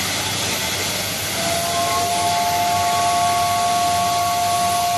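Steam locomotive standing with steam venting, a steady loud hiss, joined about one and a half seconds in by a faint steady whine of a few tones.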